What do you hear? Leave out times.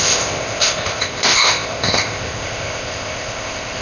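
Rice boiling hard in water in a pan, a loud steady bubbling hiss.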